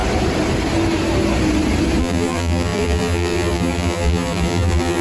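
Steady low road and engine rumble inside a moving vehicle.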